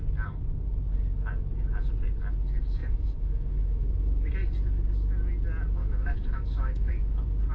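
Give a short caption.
Steady engine and road rumble heard inside a moving vehicle, with indistinct voices chattering over it.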